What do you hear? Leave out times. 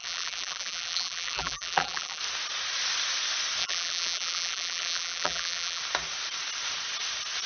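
Minced meat and sliced red onion frying in a nonstick frying pan: a steady sizzle with frequent clicks and scrapes of a metal spoon stirring against the pan.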